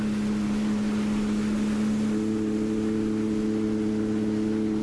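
Sea-Doo jet ski engine running steadily, a constant drone over a steady hiss. About two seconds in, higher tones join the drone.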